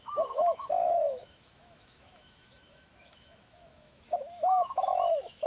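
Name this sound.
dove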